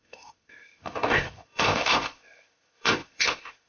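A handful of short knocks and clatters from die-cutting plates and the die being handled and set down on a desk, in small groups about a second apart.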